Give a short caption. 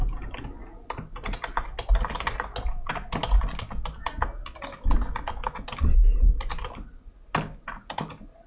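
Typing on a computer keyboard.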